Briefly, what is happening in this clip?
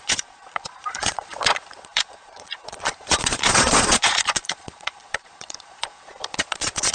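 Small hand tools and a light metal chain clicking, scraping and rattling in irregular bursts as metal hardware is worked by hand, with a few louder scrapes.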